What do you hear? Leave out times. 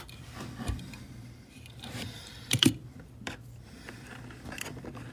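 Small die-cast model cars being handled: quiet, scattered clicks and taps of metal and plastic.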